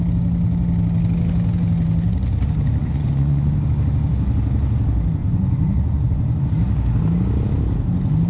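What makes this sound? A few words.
ATV engine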